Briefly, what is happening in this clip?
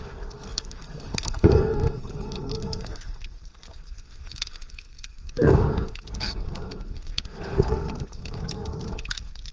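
Water sloshing and gurgling, with irregular splashes and knocks throughout.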